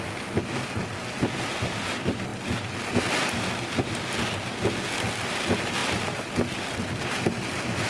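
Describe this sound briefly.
Heavy thunderstorm downpour: a steady rush of rain with a dense patter of sharp drop hits close to the microphone.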